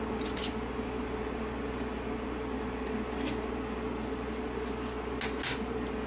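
Plastic parts of a car instrument cluster being handled on a desk: faint light clicks, then two sharp clicks close together near the end as the plastic LCD backlight frame is set down. A steady hum runs underneath.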